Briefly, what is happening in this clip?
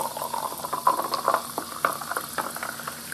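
Sparkling water poured from a bottle over ice into a glass: a gurgling pour whose pitch rises as the glass fills, with a few sharp crackles.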